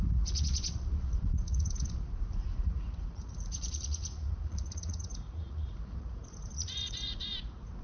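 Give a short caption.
Small woodland birds calling: many short, high chirps.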